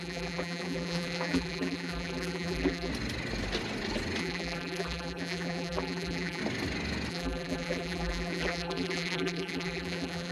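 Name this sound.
boat engine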